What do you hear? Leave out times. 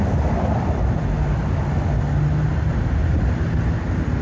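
Low engine drone with a few steady hum tones, growing gradually louder.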